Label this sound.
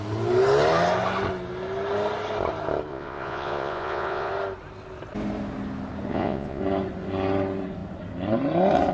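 car exhaust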